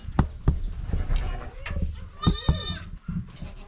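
Goats bleating in a crowded stone shed, with a long quavering bleat about halfway through. Two sharp knocks come in the first second.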